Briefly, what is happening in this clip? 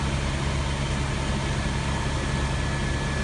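Helicopter in steady flight, heard from inside the cabin: a constant low drone from the rotor and engine, with faint thin whining tones above it.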